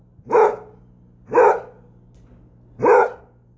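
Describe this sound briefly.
Basset hound barking.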